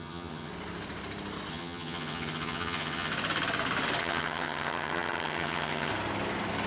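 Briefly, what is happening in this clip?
Go-kart engine buzzing at high revs as a kart laps the track.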